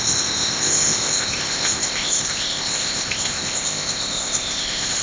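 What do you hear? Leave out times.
Rainforest ambience: a steady, high-pitched insect chorus.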